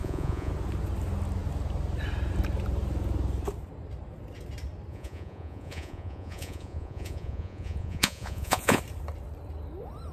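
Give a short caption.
Sabre cutting water-filled plastic bottles in a series of test cuts.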